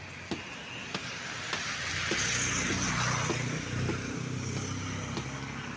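A motor vehicle's engine running close by, growing louder to a peak about two and a half to three and a half seconds in and then easing off, as of a vehicle passing, with scattered small clicks.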